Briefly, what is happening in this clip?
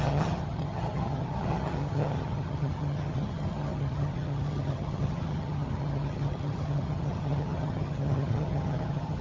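TTC subway train running between stations, heard from inside the car.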